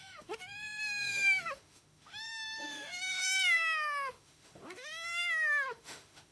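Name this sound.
cat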